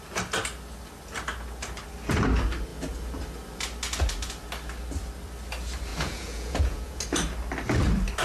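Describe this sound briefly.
Apartment front door handled: clicks and rattles from the knob and lock.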